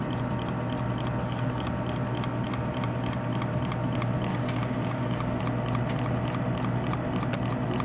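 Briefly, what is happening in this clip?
Liney Machine Butterfly model engine ticking over on air from a low-output aquarium pump.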